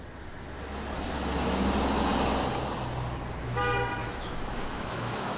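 Street traffic: a vehicle drives past, its engine and tyre noise swelling to a peak and then easing. A short car-horn toot sounds about three and a half seconds in.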